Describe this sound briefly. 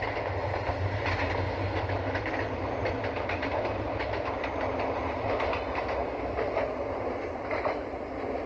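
Siemens Desiro VT642 diesel multiple unit running past with a steady low diesel rumble, its wheels clicking irregularly over the rail joints.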